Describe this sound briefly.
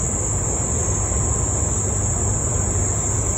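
Steady high-pitched chorus of insects such as crickets, with a low steady hum underneath.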